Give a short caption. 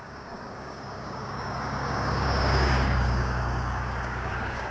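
A road vehicle passing close by on the road.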